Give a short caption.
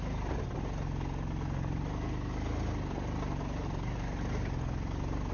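A motor vehicle's engine running steadily while under way, its pitch shifting slightly, over a steady rush of road noise.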